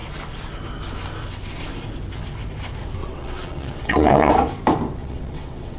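A watercolour brush swished briefly in a water jar about four seconds in, followed by a light knock, over faint room noise.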